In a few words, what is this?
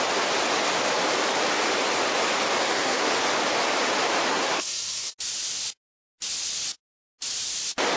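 rushing noise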